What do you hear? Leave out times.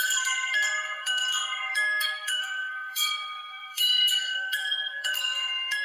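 Chimes ringing: many overlapping high, bell-like tones that ring on and fade.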